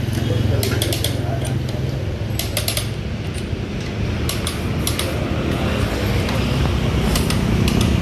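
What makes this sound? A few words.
wrench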